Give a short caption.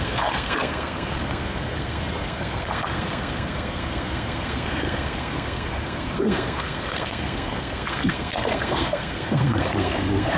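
Shallow stream water splashing and sloshing now and then as hands and legs move in it while a fish trap is set among sticks. A steady high-pitched whine runs underneath.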